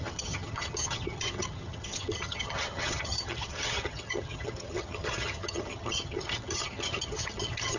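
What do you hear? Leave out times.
Close-up eating sounds: noodles slurped and fried soybeans chewed, with many short clicks and scrapes of chopsticks against the plate as the beans are picked up.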